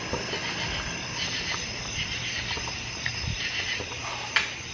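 Steady night chorus of crickets and other insects, a continuous high chirring, with a sharp click about four and a half seconds in.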